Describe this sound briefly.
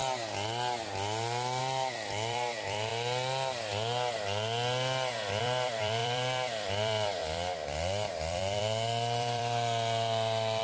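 Stihl MS 070 two-stroke chainsaw cutting wood under load.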